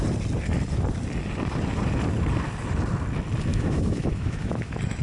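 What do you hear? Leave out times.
Wind buffeting an action camera's microphone over the rumble and rattle of a Focus Jam2 e-mountain bike rolling over a dirt forest trail.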